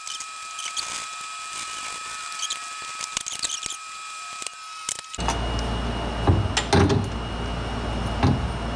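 Small metallic clicks and rattles of a hand tool turning the bolts of an aluminium motor cradle on a steel workbench. About halfway through, the sound changes to a steady low hum with a few sharp metal knocks as parts are handled on the pedicab frame.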